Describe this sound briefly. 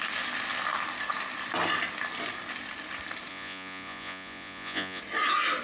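Cooked broken wheat sizzling in hot ghee in a stainless steel kadai, the sizzle fading steadily as the wet grains settle into the fat.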